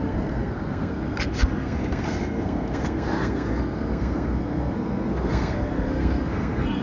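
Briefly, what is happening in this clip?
Busy city street ambience.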